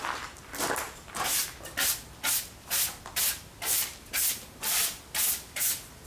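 Hand brush sweeping sawdust off a freshly circular-sawn wooden timber, in brisk strokes about two a second.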